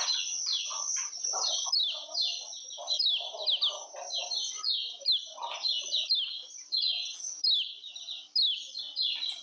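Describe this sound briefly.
Female kecial kuning (yellow white-eye) giving its rapid 'ciak ciak' call.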